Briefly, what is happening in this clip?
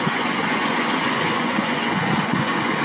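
Engine of a small open motorboat running steadily as it passes along the river, a continuous drone.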